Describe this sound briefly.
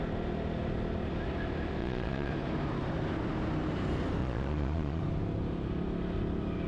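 Motorcycle engine running while riding through city streets, its pitch rising and falling with the throttle and gear changes several times.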